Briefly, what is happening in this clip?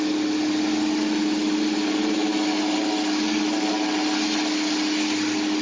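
Pressure washer running steadily under load, with a constant motor tone over the hiss of the spray.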